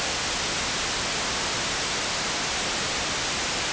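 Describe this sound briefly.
Steady, loud static hiss from an AirSpy Mini software-defined radio receiving the ISS 145.800 MHz FM downlink with its squelch open. The hiss jumps in abruptly as the space station's transmission ends and runs evenly, the sign that no carrier is being received between transmissions.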